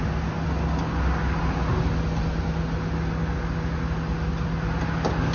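Steady running hum of Mitsubishi Electric VRF outdoor air-conditioning units: a constant low tone over fan and compressor noise. A couple of light metallic clicks come near the end.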